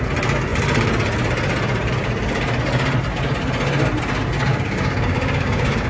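Steady low hum and background noise of a running model railway layout.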